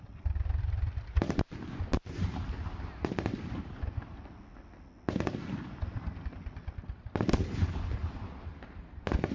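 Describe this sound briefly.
Aerial firework shells bursting overhead one after another: about a dozen sharp booms, each trailing off in a long rolling rumble.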